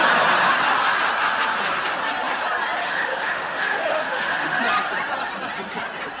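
Studio audience laughing, breaking out all at once and slowly dying down.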